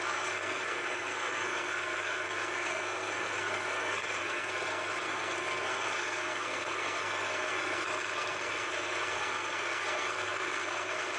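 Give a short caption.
Milling machine with an end mill cutting an angled face on a steel part. A steady cutting noise sits over a low, even motor hum.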